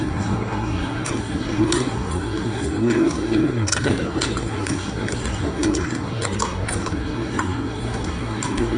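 A person chewing soft food close to the microphone, with wet mouth noises and scattered sharp clicks; the loudest clicks come about one and a half and three and a half seconds in.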